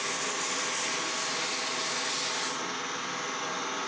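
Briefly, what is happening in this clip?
Paint spray gun hissing as a light coat of paint goes onto car bodywork, over a steady machine hum.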